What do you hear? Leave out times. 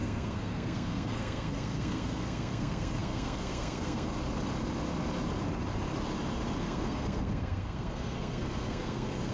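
Motorcycle engine running steadily while riding, over a constant rush of road and wind noise; the engine note shifts slightly a few times as the throttle changes.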